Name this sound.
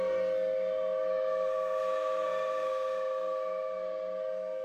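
siren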